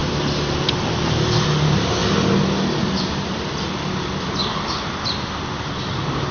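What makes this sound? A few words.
rooster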